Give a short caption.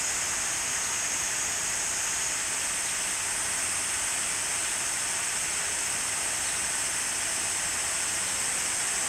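Water pouring steadily over low stepped weirs in a small river: a continuous rush of falling water.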